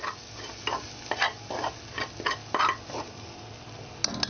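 Metal spoon scraping fried onion and pepper out of a hot frying pan into a steel pot in a run of short scrapes, over a faint sizzle. A few sharp metal taps near the end.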